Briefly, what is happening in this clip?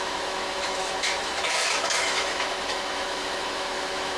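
Slide projector's fan humming steadily.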